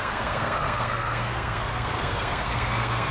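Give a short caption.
Road traffic on a city street: cars passing over a steady low hum.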